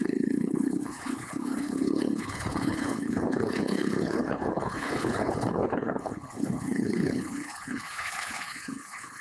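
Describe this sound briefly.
Motorcycle riding on a rain-soaked road: a steady rush of wind and wet-tyre noise with the engine beneath.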